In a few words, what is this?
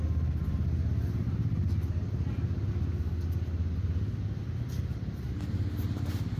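vehicle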